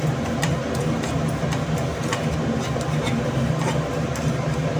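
A plastic spatula scraping and tapping against a metal frying pan as a spice masala is stirred and roasted in oil, giving scattered irregular clicks over a low steady hum.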